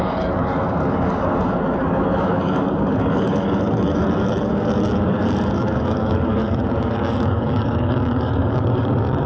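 Fighter jet flying overhead: a loud, steady jet engine rumble with an irregular crackle on top.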